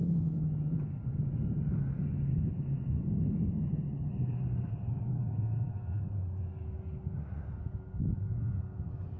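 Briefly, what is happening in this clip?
Electric motor and propeller of a Dynam Albatros radio-controlled biplane in flight: a faint whine that rises and falls in pitch with the throttle, under a louder low rumble.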